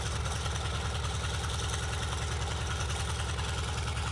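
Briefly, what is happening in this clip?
Antonov An-2's nine-cylinder Shvetsov ASh-62 radial engine catching on a cold start.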